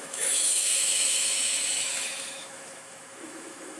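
A long draw through a pen-style e-cigarette vape: a steady airy hiss lasting about two seconds, then fading away. It is a weak hit.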